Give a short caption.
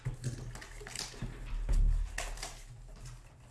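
Trading-card boxes being handled and set down on a table: scattered taps and clicks.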